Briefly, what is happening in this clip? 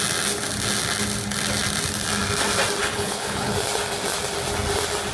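Three-phase transformer MIG welder arc crackling steadily while welding, over the machine's steady transformer hum; the machine switches its contactor duty through a triac board.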